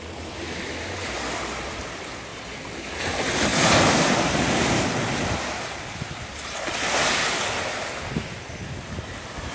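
Small waves washing up onto a sandy beach, swelling twice, loudest about halfway through, with wind rushing over the microphone.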